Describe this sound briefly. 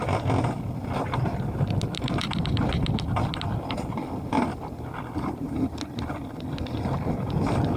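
Alpine coaster sled running down its steel tube track: a steady rumble of the wheels on the rails, with wind on the microphone.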